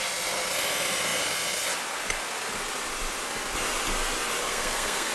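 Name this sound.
gas torch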